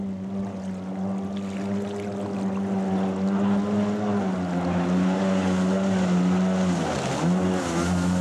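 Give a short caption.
Mini jet boat powered by a Kawasaki 550 jet ski's two-stroke engine, running at high revs and growing louder as it passes close, with the hiss of its spray.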